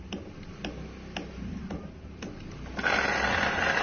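ACA home espresso machine ticking steadily about twice a second, then a loud hissing rush starting about three seconds in. The machine is running normally again after a blinking-indicator fault.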